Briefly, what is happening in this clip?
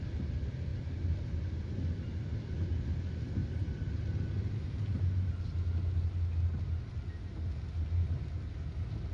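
Steady low rumble of a vehicle's engine and tyres on a wet road, heard from inside the cabin while driving.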